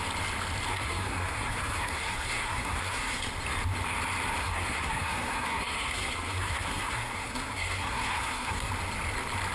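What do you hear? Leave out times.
Sea water splashing and sloshing around a kayak as it is paddled through choppy surf, over a steady low wind rumble on the microphone. A few sharp clicks stand out.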